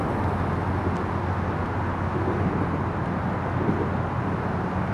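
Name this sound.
traffic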